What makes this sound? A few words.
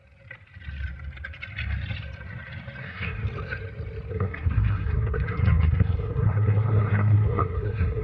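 sound effect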